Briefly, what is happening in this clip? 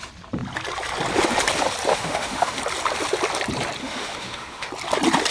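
A hooked bass thrashing and splashing at the water's surface.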